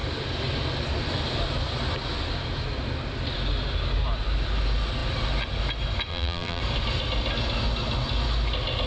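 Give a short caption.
A sludge/doom metal band playing live through a PA.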